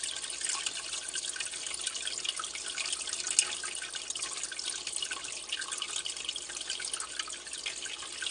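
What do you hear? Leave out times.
Water trickling and dripping steadily, a continuous fine hiss with tiny splashes.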